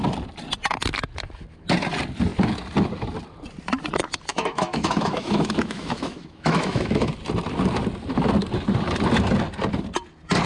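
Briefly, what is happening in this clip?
Hands rummaging through a recycling bin: plastic bags and clear plastic clamshell packaging crinkling and crackling, with aluminium drink cans clinking as they are picked out. The crackling runs densely.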